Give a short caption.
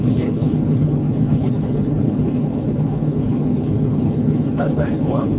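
Airport coach's engine and road noise heard from inside the passenger cabin.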